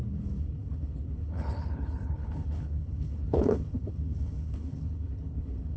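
Steady low outdoor rumble, with a faint drawn-out pitched sound about one and a half seconds in and a single sharp knock about three seconds in.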